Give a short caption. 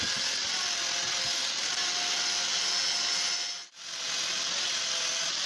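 Angle grinder running with its abrasive disc against the steel blade of a rusty masonry trowel, grinding off the rust.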